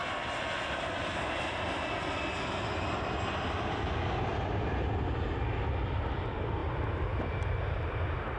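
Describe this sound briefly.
Rolls-Royce Trent 700 turbofans of an Airbus A330-243 airliner running loud on the ground.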